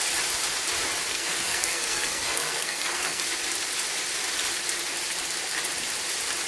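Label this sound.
sandpaper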